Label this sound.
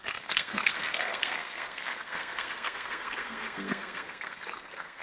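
applause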